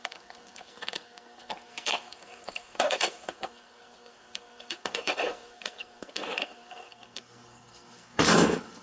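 Scattered clicks, knocks and scrapes of parts and tools being handled on a workbench, with one loud thump about eight seconds in.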